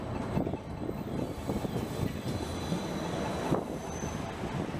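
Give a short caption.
Articulated tram passing close by: the rumble of its wheels on the rails.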